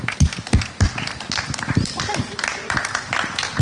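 Applause from a small audience: scattered, irregular hand claps, several a second, thinning out near the end.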